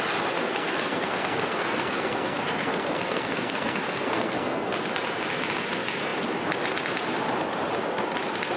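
Many paintball markers firing at once in rapid strings of shots, a dense, unbroken crackle of pops with no let-up.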